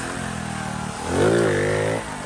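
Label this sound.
motorcycle engine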